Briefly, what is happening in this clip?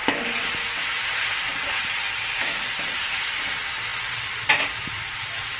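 Tomatoes, garlic and curry leaves frying in oil in an aluminium kadhai while being stirred.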